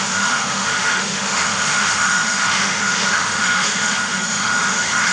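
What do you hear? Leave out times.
Airbus A321neo's CFM LEAP-1A turbofan engines running at taxi power: a steady jet whine with a constant high tone over the engine noise.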